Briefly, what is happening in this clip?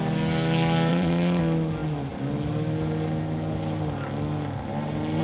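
Radio-controlled aerobatic model plane's motor and propeller running, its pitch rising and falling many times as it flies manoeuvres.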